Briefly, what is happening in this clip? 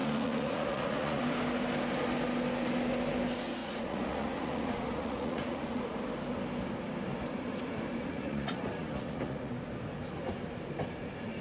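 Electric InterCity 225 train, a Class 91 locomotive and Mark 4 coaches, running past along the platform.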